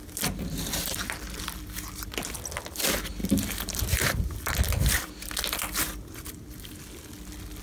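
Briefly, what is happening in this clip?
Glossy slime being kneaded, pressed and stretched by hand: irregular sticky pops and crackles.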